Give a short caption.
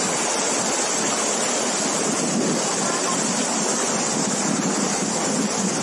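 Shallow stream water running steadily over stones.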